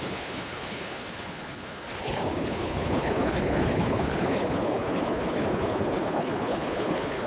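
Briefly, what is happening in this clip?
Ocean surf breaking and washing up the beach, with wind buffeting the microphone.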